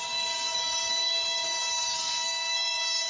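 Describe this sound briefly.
Thickness planer running and planing hickory boards, a loud steady high-pitched whine. It grows louder and quieter by turns as the wood passes through.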